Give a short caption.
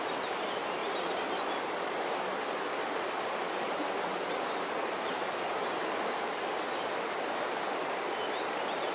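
Shallow river running over a stony bed: a steady rushing and babbling of water through the riffles, even in level throughout.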